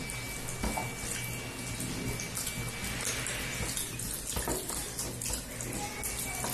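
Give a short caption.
Fingers mixing rice and cauliflower-potato curry on a plate, with chewing: scattered wet, squishy clicks and smacks close to a clip-on microphone, over a steady low hum.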